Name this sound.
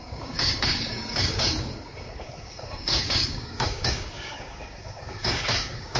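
freight train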